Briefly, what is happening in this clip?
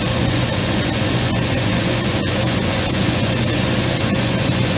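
Steady whir of a 50 W Chinese CO2 laser cutter's fans and pumps running, with a thin high whine.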